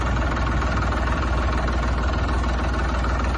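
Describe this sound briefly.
Farm tractor's diesel engine running steadily close by as it pulls a trolley loaded with soil.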